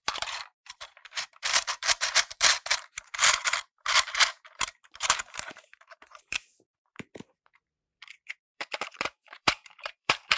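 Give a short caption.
Hard plastic toy train being handled: scattered clicks, taps and rattles as it is turned over and its battery cover is taken off.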